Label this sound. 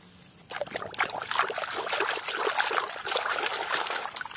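water splashing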